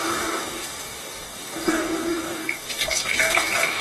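Water being poured into a glass champagne flute: faint trickling and small splashes as the glass begins to fill, starting about three seconds in.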